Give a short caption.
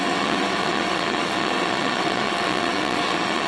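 Steady hiss with a low electrical hum, with no clear event in it.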